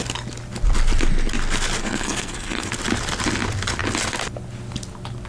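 Crinkly snack bag of Taffel Broadway nuts being handled as nuts are tipped into a hand, a run of crackles that dies down about three-quarters of the way through.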